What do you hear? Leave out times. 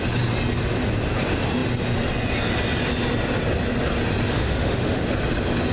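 Double-stack intermodal well cars of a freight train rolling steadily past, their steel wheels rumbling and clacking on the rails at an even, unbroken level.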